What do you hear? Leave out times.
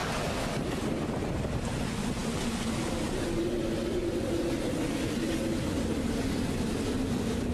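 Roar of a simulated tornado.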